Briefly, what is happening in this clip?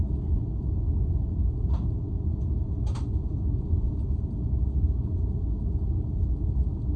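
Steady low rumble in the cabin of an Airbus A330 taxiing on the ground.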